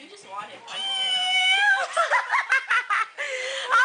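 Girls giggling and laughing: a drawn-out high vocal note, then a quick run of giggles.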